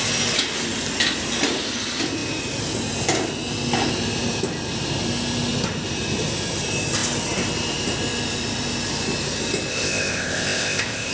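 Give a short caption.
Electric seaming machine running along the standing seam of curved steel arch-roof panels, its rollers crimping the joint together. A steady high motor whine, with irregular clicks and knocks of sheet metal throughout.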